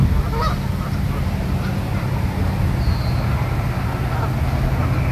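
A Canada goose honks once about half a second in, over a steady low rumble. A faint high chirp comes near the middle.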